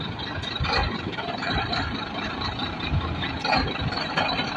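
Heavy truck engine running at low revs as the laden truck creeps through deep mud ruts, with a few brief knocks about a second in and again near the end.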